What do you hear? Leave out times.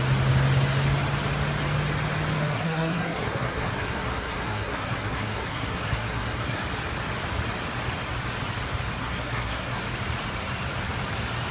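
Steady road traffic at a busy multi-lane intersection: a constant hum of car and truck engines and tyres.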